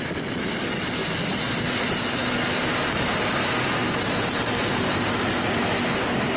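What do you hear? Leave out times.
Diesel-electric locomotives working hard as they haul a loaded coal train up a grade, a steady heavy engine drone, with loaded coal wagons rolling past on the rails.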